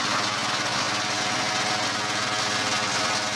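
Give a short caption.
Honda GX160 single-cylinder four-stroke engine running steadily at working speed, driving a Mahkota MCC-4200 grass chopper.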